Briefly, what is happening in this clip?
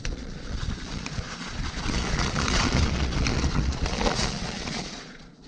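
Mountain bike rolling fast down a dirt trail covered in dry leaves: tyre noise over leaves and dirt with rattling clicks from the bike.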